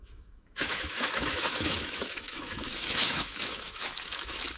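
Clear plastic bags holding cables and accessories crinkling as they are handled. The crackle starts suddenly about a second in and goes on as a dense, continuous rustle.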